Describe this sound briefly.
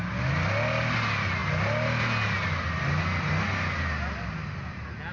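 Lifted off-road 4x4's engine revving in repeated short bursts of throttle as it crawls over creek-bed boulders and struggles for grip, each burst rising and dropping back.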